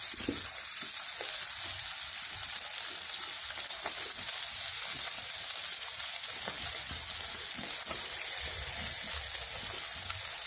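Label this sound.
frying fish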